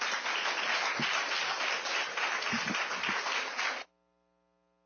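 Audience applauding, a dense patter of clapping that cuts off suddenly about four seconds in.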